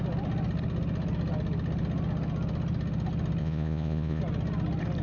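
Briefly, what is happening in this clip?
Steady low drone of a running motor engine, with a man talking over it.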